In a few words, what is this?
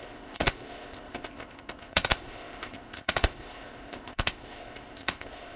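automatic rifle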